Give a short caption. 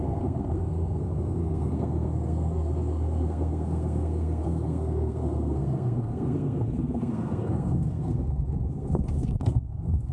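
Dual-sport motorcycle engine running under way, its pitch falling and rising repeatedly as the throttle and gears change through the bends.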